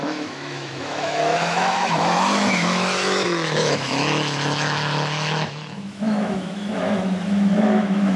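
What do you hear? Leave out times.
Rally car engines revving, the pitch climbing and dropping as the cars accelerate and change gear.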